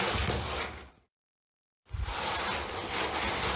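Cat litter rustling and scraping as a cat shifts about in a litter box. The sound drops out completely for about a second partway through.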